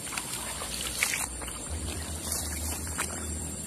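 Light handling noises of a fishing rod and spinning reel, with faint water sounds, as a soft frog lure is fished across a canal. A low steady hum comes in about two seconds in.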